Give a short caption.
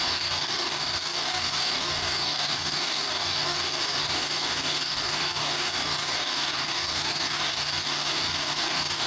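TimberKing 2000 portable band sawmill running steadily under load, its engine and band blade sawing a slab off a large pecan log.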